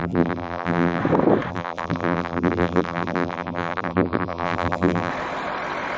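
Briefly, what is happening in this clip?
Steady drone of a nearby motor vehicle's engine.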